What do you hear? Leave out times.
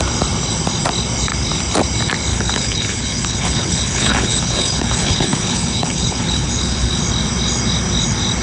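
A night chorus of insects trilling steadily in several high, evenly pulsing bands.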